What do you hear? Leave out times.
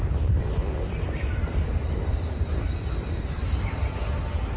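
Insects trilling, a steady high-pitched drone that doesn't change, over a low rumble on the microphone.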